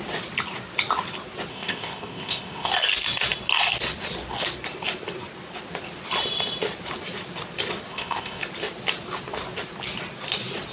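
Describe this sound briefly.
Crisp fried pani puri shells crunching as they are bitten and chewed close to the microphone.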